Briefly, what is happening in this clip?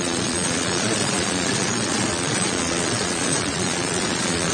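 Waterfall plunging into a rock pool: a loud, steady rush of falling water.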